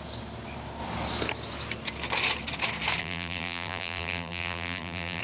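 Aluminium foil crinkling and rustling in irregular crackles as it is handled, starting about two seconds in, after a single sharp tap. Early on an insect trills rapidly.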